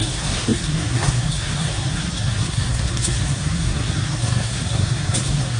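Steady low rumbling background noise with a few scattered faint clicks and ticks.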